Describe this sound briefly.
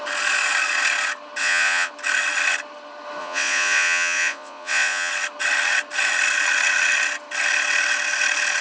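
A turning gouge cutting a spinning wooden goblet on a lathe: a rasping scrape of the tool on the wood in repeated passes, broken by short gaps as the tool lifts off, over a thin steady whine from the lathe.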